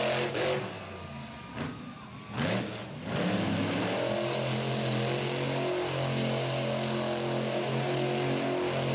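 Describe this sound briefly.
Monster truck engines revving hard, the pitch climbing and falling with the throttle, with several abrupt breaks between clips.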